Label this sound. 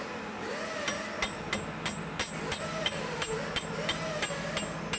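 metal tapping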